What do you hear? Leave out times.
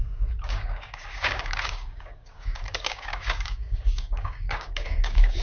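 Irregular clicks and short rustles close to the microphone, like typing or handling paper and objects, over a low hum.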